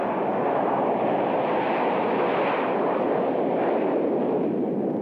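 Jet roar of a Harrier II jump jet flying past: its Rolls-Royce Pegasus turbofan makes a steady rumble, and a hiss swells about halfway through and then eases off.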